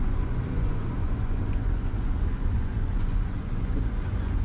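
Twin outboard motors running steadily with a low, even rumble as the boat is powered up onto its trailer.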